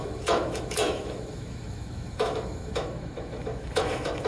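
Long-reach utility lighter's trigger clicked repeatedly, about seven sharp clicks in short runs half a second apart, as it is worked to light a paper pellet bag.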